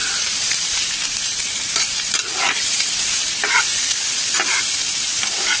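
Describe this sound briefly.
Sliced onions sizzling in a little hot oil in a pan, with a steady hiss, being fried until light pink. A metal spoon stirring them clicks and scrapes against the pan now and then.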